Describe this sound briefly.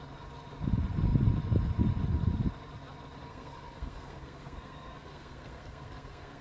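Boat motor idling with a steady low hum.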